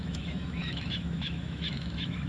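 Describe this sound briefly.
A flock of ducklings peeping continuously as they feed.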